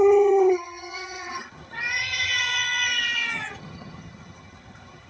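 Cat meowing: a loud, drawn-out yowl that drops away about half a second in, then a second long, steady meow about one and a half seconds in.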